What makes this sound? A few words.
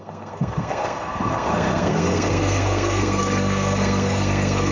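wood lathe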